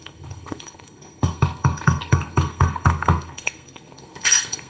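A wooden spatula knocking against the sides of a metal cooking pot as a thick sauce is stirred: a quick run of about four knocks a second for two seconds. A short rustle follows near the end.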